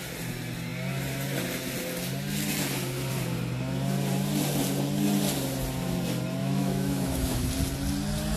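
Steady drone of petrol engines on hedge- and bank-cutting machinery, the pitch wavering slightly.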